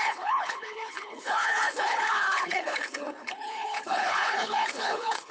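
A crowd shouting and cheering together in loud, long calls, with hand claps throughout.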